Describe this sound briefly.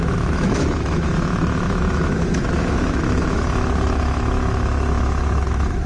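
Onboard two-stroke kart engine coming off the throttle.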